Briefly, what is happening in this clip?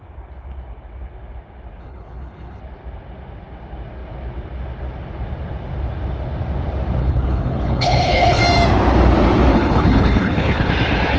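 An ЭП20 electric locomotive hauling a passenger train passes at speed.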